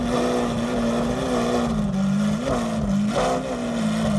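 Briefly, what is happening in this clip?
Lamborghini Aventador SVJ's 6.5-litre V12 through an aftermarket Ryft exhaust, idling loudly with repeated short throttle blips.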